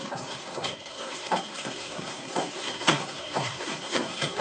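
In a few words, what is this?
sewing machine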